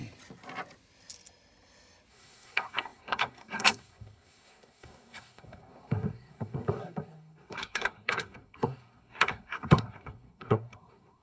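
Irregular knocks, clicks and light metal clatter of bolts, washers and wing nuts being handled and set into a fixing hole in a panel, with hands bumping against the panel.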